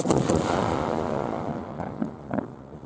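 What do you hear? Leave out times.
Aerial fireworks shells bursting, recorded from about 100 ft from the launch site.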